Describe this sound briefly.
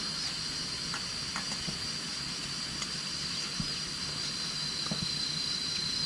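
A steady, high-pitched insect chorus drones without a break.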